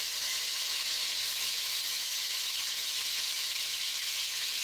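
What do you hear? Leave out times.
Marinated chicken pieces sizzling steadily in hot oil in a large aluminium pot as more pieces are laid in.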